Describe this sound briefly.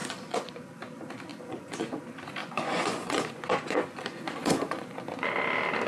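Plastic card packaging being pried and handled to pop a trading card out: scattered sharp clicks and crinkling.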